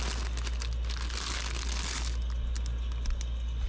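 Plastic bags and packaging crinkling and rustling as a hand pushes through items on a wire shelf, loudest from about one to two seconds in, over a steady low hum.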